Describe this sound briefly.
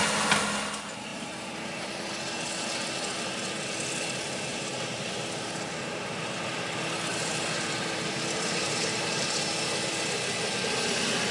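Claas Jaguar 970 forage harvester chopping standing corn for silage, its engine and cutterhead running loud and steady.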